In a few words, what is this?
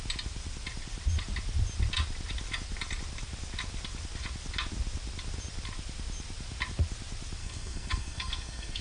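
lock nut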